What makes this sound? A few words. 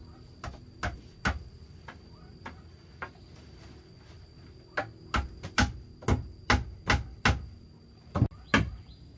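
chopping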